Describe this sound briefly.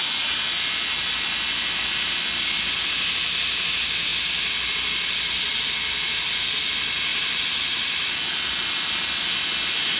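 Belt grinder running a 240-grit compact-grain abrasive belt, with a steel knife blade held against its small contact wheel to grind the bevels: a loud, steady, high hiss of abrasive on steel over the hum of the machine.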